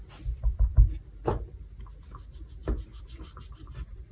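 Sponge dauber dabbing and rubbing ink in small circles onto a die-cut cardstock piece: a fast run of faint, even strokes, with a few soft knocks in the first three seconds.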